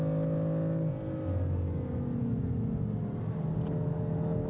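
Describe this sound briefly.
BMW engine heard from inside the cabin on a fast lap of a race circuit.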